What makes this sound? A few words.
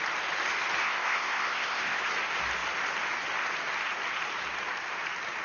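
applause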